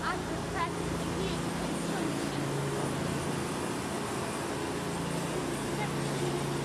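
Steady low mechanical hum under a broad rushing urban noise, with a few faint distant voices over it.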